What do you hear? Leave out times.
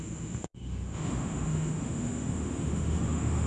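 Crickets chirring steadily in the background as one unbroken high-pitched drone, with a few faint ticks and rustles.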